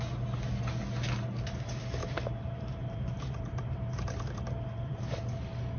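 Typing on a computer keyboard with mouse clicks: light, irregular taps and clicks, over a steady low hum.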